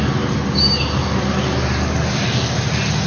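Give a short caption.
Garden hose spraying water with a steady hiss.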